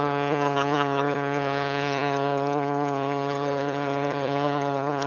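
Aerobatic biplane's piston engine and propeller heard from the ground: a loud, steady drone with an even pitch.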